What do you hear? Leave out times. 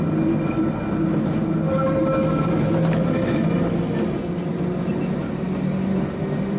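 Manx Electric Railway electric tramcar running along the line, heard from inside its wooden cab.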